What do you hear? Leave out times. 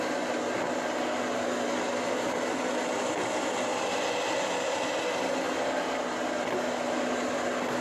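Robot vacuum cleaner running with a steady hum, broken by about six short knocks as it bumps into the legs of the stool hemming it in.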